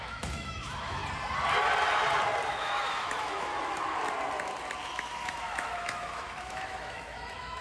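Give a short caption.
Volleyball being played in a gymnasium.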